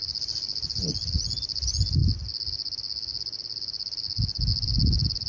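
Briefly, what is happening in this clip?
Crickets chirring, a steady high-pitched insect chorus without a break. Under it, faint low rumbles and bumps on the microphone come and go several times.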